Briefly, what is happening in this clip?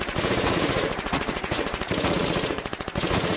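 Sustained automatic gunfire in a battle: many rapid shots overlapping in long bursts, with only brief let-ups.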